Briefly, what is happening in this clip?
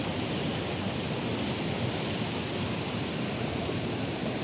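Fast, foaming white water of the Düden River rushing over rapids, a steady, unbroken rush of water.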